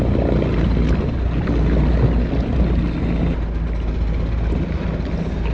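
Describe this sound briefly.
A boat motor running steadily, with water noise over it.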